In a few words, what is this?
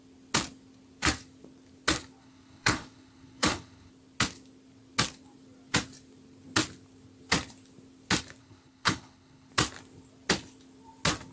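click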